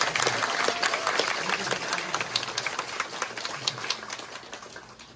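Crowd applauding in a large hall, with scattered voices, the clapping dying away near the end.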